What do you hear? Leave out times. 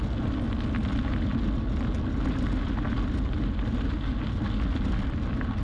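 Bicycle tyres rolling steadily over a gravel trail, the crunch and crackle of the gravel under a heavy, constant wind rumble on the microphone.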